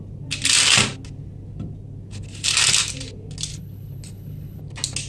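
Parchment baking paper rustling and crackling twice as baked pastries are lifted off a lined tray, with a few light clicks near the end and a low steady hum underneath.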